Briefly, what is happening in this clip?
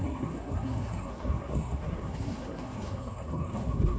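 Vehicle engine idling steadily.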